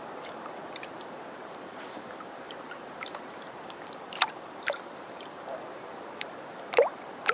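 Small wind-driven waves lapping at the water's edge: a steady wash with scattered sharp little slaps and plops, the loudest a little past halfway through.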